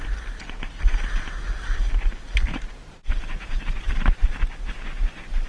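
A hiker's footsteps and trekking-pole strikes, first in snow, then on a leaf-littered forest trail, with wind and handling rumble on the microphone throughout. The sound drops out briefly a little past halfway.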